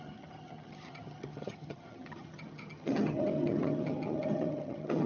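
Inside a car of a JR East E233-series electric commuter train standing at a station: a quiet hum with faint steady high tones, then about three seconds in a sudden loud rush of noise with a steady tone over it, and a second rush about two seconds later, as the doors open on arrival.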